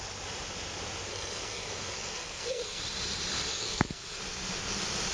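Water rushing and splashing around an off-road 4x4 as it wades through deep water, with a single sharp knock about three and a half seconds in.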